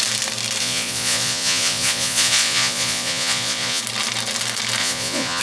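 Wet, pre-cooked rice noodles sizzling as they drop into a hot wok, a steady crackling hiss, over a constant low electrical hum.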